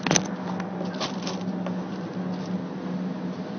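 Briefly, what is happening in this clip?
Steady low hum of a stationary Alstom tram's onboard equipment, heard inside the driver's cab. A few sharp knocks cut through it.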